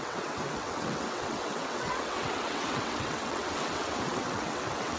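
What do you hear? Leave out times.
Ocean surf breaking and washing up the sand.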